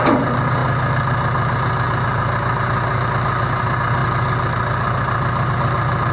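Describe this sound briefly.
John Deere 310E backhoe's four-cylinder diesel engine idling steadily.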